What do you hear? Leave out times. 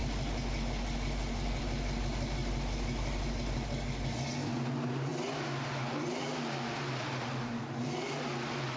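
Chevrolet 350 small-block V8 running, revved up and down a couple of times and settling back to a quieter idle.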